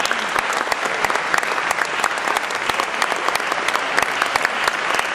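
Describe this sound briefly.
Audience applauding, dense steady clapping that holds at an even level.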